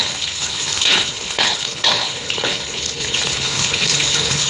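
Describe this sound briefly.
Sliced shallots, garlic, ginger and kencur sizzling as they fry in hot oil in a wok.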